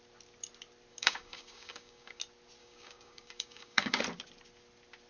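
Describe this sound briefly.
Small metal clicks, taps and scrapes of a screwdriver picking and prying inside a Holley 4000 teapot choke housing held in the hand, working a stuck part loose.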